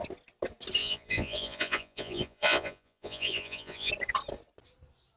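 Small irregular clicks, taps and scrapes of mounting screws and hardware being handled and fitted on an alloy windshield visor of a Honda ADV 160 scooter, with a brief squeak about a second in; the handling stops about a second before the end.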